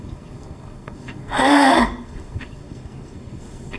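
A woman's short, rasping vocal noise of disgust, about half a second long, about one and a half seconds in: her reaction to a sip of coffee that she finds bad. Faint small clicks of sipping come before it.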